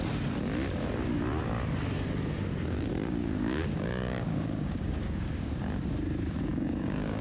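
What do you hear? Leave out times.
Dirt bike engine ridden hard, revving up and falling back again and again through the corners and straights, heard up close from a helmet-mounted camera.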